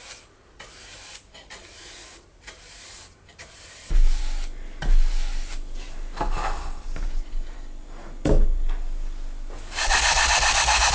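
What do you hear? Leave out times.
A few knocks of wooden pieces being handled.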